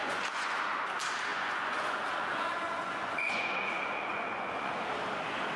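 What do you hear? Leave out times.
Ice hockey rink sound during play.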